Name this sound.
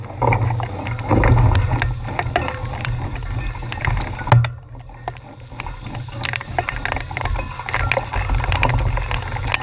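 bicycle ride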